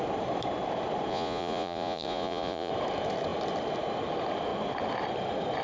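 Shallow stream rushing steadily over rocks, with one sharp click about two seconds in and a few faint ticks later on.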